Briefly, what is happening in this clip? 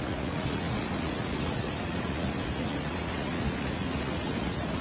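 Fast-flowing muddy floodwater pouring across a road, a steady loud rushing of water.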